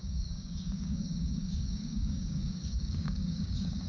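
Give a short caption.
A steady, high-pitched chorus of insects, unbroken throughout, over a low rumble, with a few faint clicks.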